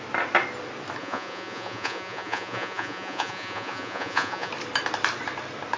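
Metal spoon stirring gram-flour batter in a ceramic bowl, clicking and scraping against the bowl in quick, irregular taps, several a second.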